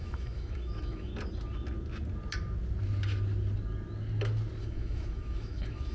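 Several small clicks and taps as multimeter test leads are handled and clipped onto a dual run capacitor's terminals, over a low steady rumble.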